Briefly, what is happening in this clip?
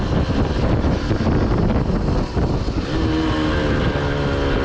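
Wind buffeting the microphone over a Yamaha TDR 125 motorcycle's two-stroke single-cylinder engine while it is ridden.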